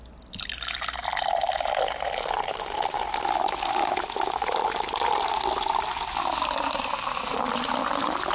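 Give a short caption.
Water poured in a thin stream from a plastic bottle held high into a drinking glass, splashing steadily.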